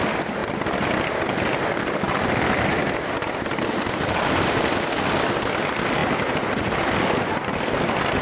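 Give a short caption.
Firecrackers packed inside a burning Ravan effigy going off in a dense, continuous crackle and popping, with no single bang standing out.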